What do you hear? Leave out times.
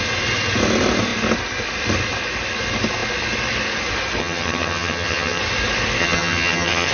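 Electric hand mixer running steadily, its beaters mashing boiled plantain in a stainless steel bowl, with a steady high motor whine and a few knocks of the beaters.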